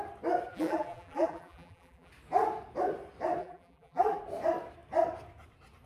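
A dog barking repeatedly, in runs of three or four barks about half a second apart with short pauses between the runs.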